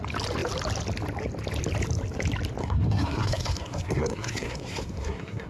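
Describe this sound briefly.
Paddling an inflatable kayak: paddle strokes splashing, with water gurgling and trickling along the hull.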